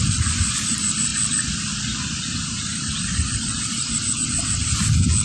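Outdoor field ambience: a steady hiss with a thin high insect drone, over low wind rumble on the microphone that swells near the end.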